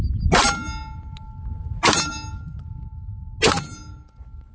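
Three shots from a Beretta 1301 Tactical 12-gauge semi-automatic shotgun, about a second and a half apart, each followed by a ringing clang that fades over a second or so, the sound of a steel target being hit.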